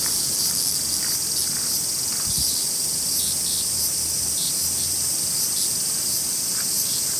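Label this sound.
insects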